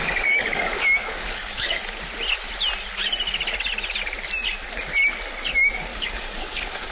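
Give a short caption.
Wild birds calling and singing over a steady outdoor background hiss.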